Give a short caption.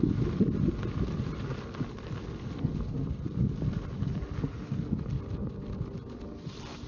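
Wind buffeting the camera microphone on a moving electric unicycle: a loud, uneven rumble low down.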